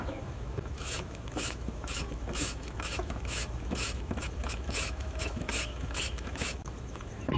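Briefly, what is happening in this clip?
A carrot being peeled over a steel bowl.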